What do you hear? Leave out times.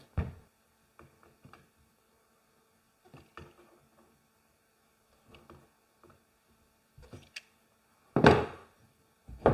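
Scattered knocks and clunks of hard objects being handled.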